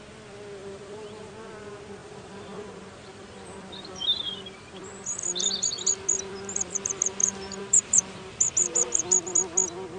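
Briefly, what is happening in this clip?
Flying insects buzzing in a steady, slightly wavering drone.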